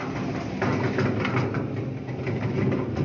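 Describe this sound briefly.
A 500-litre concrete mixer running, its drum turned by a 7.5 hp electric induction motor: a steady mechanical hum with irregular clicks and knocks from the turning drum and frame.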